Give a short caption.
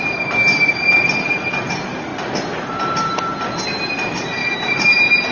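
Plastic bag sealing and cutting machine with a robot arm running in production.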